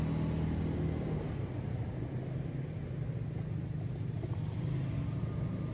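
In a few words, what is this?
vehicle engine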